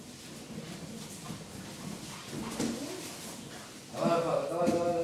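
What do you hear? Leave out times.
Indistinct chatter of children's and adults' voices with scuffing and light knocks of bodies and judogi on the tatami mats during a group crawling drill.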